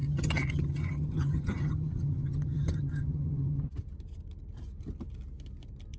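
Road noise inside a moving car's cabin: a steady low rumble with scattered light clicks and rattles. The rumble drops noticeably about three and a half seconds in.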